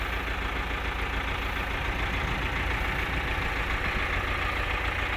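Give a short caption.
Self-loader truck's engine idling steadily with an even low throb.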